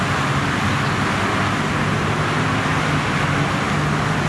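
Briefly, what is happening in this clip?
GE ET44AC diesel-electric locomotive running as it approaches with a loaded coal train: a steady engine drone, slightly wavering in pitch, over a constant rumble and hiss from the train.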